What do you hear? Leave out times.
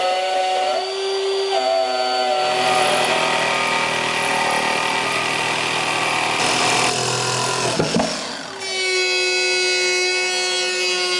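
Ryobi 18V cordless trim router cutting plywood, its motor a steady high whine, in a run of short edited clips.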